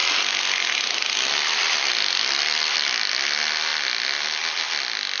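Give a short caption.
Corded rotary hammer drilling an 8 mm hole into a masonry wall for a wall plug.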